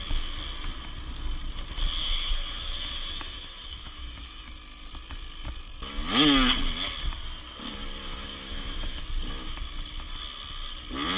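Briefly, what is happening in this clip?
Dirt bike engine running as it is ridden, its revs rising and falling several times.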